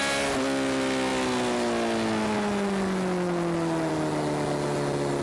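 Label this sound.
motorcycle exhaust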